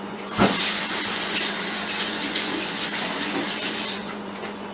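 Kitchen sink tap running as hands are rinsed under it. A knock about half a second in, then a steady hiss of running water that stops about four seconds in.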